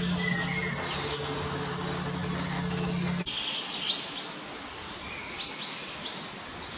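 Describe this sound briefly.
Woodland songbirds singing, a busy run of short, high chirping notes.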